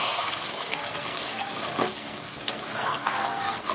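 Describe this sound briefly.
Chicken and potatoes sizzling in oil and spice masala in a metal kadai while being stirred with a metal spatula. The spatula scrapes and taps against the pan now and then. This is the dry sautéing (kosha) stage of a chicken curry.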